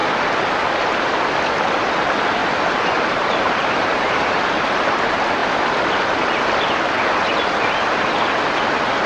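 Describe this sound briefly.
Mountain creek flowing, a steady rush of water with faint small splashes.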